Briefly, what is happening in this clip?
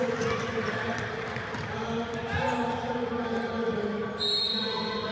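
Basketball bouncing on a hard indoor court amid many voices.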